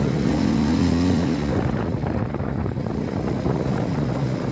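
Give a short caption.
Quad bike (ATV) engine running under way, with a steady low rumble underneath.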